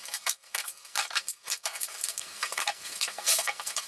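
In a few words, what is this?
router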